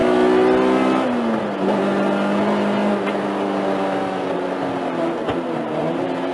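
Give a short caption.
Race car engine heard from inside the cabin, running hard at speed.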